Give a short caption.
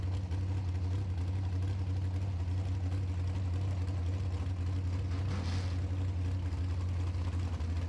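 Dragster engine idling loudly as heard from the cockpit, a steady low drone.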